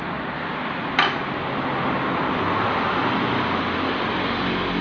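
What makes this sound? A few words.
vehicle engine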